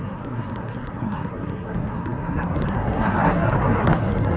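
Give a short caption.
Road and engine noise inside a moving car, picked up by a dashcam.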